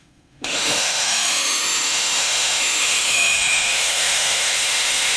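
Handheld angle grinder with a cut-off disc starting up suddenly just under a second in and cutting through a long metal bolt: a loud grinding hiss with a steady whine from the spinning disc.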